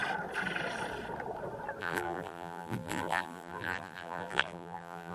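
Underwater sound through a camera housing: muffled gurgling of a diver's air bubbles, with scattered sharp clicks and taps, the loudest a single click about four and a half seconds in.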